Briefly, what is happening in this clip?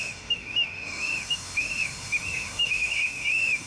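A crowd of marchers blowing yellow plastic whistles.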